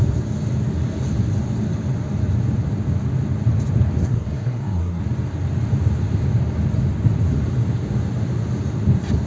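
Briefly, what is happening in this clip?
Steady low rumble of a car driving at low speed on city streets, the engine and tyre noise as heard from inside the car.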